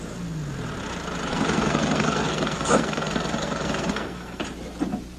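A van's engine running as it drives up and pulls in, growing louder about a second in and dying away near the end, with a sharp click about halfway through.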